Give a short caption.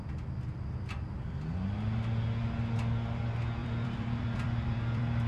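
Kawasaki Ninja 650R parallel-twin motorcycle engine running steadily.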